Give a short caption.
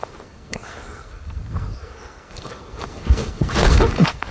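Footfalls and body movement of two disc golf drives thrown from a tee pad.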